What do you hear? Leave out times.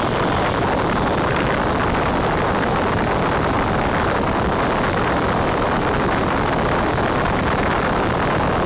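Cabin noise of a Cessna 172 in flight: the piston engine and propeller running steadily, with rushing airflow. Very loud, with no change in pitch or rhythm.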